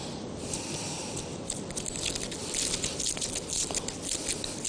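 Thin disposable plastic gloves crinkling as gloved hands work and rub soft dough: a quick, uneven run of short crackles that starts about one and a half seconds in.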